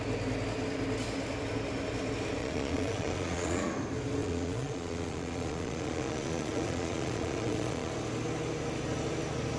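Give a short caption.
Allis-Chalmers 180 pulling tractor's engine running steadily through its straight vertical exhaust stack.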